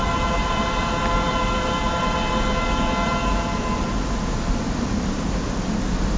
Sounds from inside the église Saint Martin